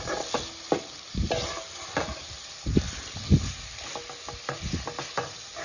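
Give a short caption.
Metal spatula scraping and knocking against a large aluminium pot as dried squid gravy is stirred, over a steady frying sizzle. The gravy is cooking uncovered and being stirred constantly so the squid's moisture cooks off and it fries down thick.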